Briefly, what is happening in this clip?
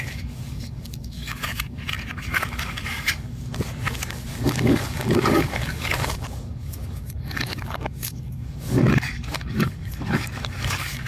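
Hands assembling a 3D puzzle: irregular small clicks, scrapes and snipping sounds as the pieces are handled and fitted together, with a few louder taps.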